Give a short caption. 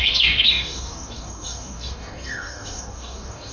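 Birds calling over a steady outdoor background hiss.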